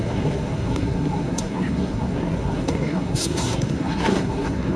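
Outdoor ambience: a steady background hiss with a faint, rapidly repeating pulsed tone, and a few brief rustles about three and a half and four seconds in.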